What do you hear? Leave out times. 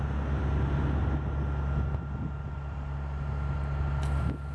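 Jet engines of an Airbus A319 rolling along the runway.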